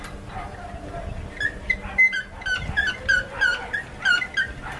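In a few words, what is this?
dog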